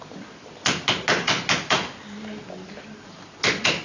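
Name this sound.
door knock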